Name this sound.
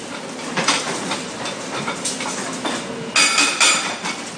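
hydraulic breaker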